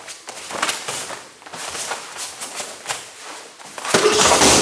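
Barefoot martial artists working a self-defence technique on floor mats: scuffs of feet, rustling uniforms and light contacts, then a loud, heavy thud and scuffle about four seconds in as the attacker is thrown down onto the mat.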